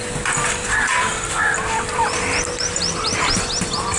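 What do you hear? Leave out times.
Birds calling.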